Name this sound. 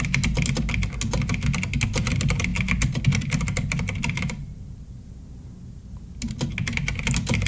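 keyboard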